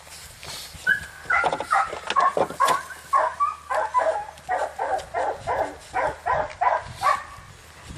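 Malinois puppy barking in a rapid run of high, yipping barks, about three a second, starting about a second in and stopping shortly before the end.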